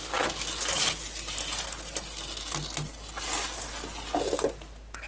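Small plastic pearl beads clicking against each other and against a toy car as the car is set down and pushed into a heap of them; irregular light clicks throughout, with a few sharper ones about two and a half seconds in and again near the end.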